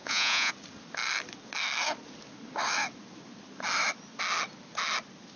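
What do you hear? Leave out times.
A crow calling.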